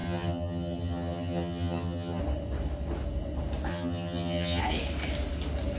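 A plastic screw cap being twisted onto a small plastic water bottle, then the bottle of water and glitter tipped and shaken, the water sloshing in the last couple of seconds, over a steady low hum.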